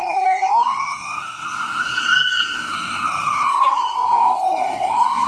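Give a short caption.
Sirens of responding fire trucks wailing.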